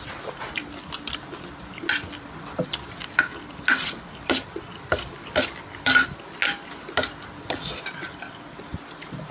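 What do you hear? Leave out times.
Metal spoon clinking and scraping against a stainless steel plate as food is scooped up, in scattered, irregular sharp clicks.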